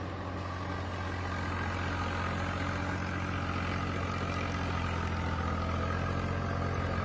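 Swaraj 855 tractor's three-cylinder diesel engine running steadily under load while pulling a PTO-driven 9-foot rotavator through soil in third gear. The engine note holds even, with no RPM drop: it is not labouring under the wide rotavator.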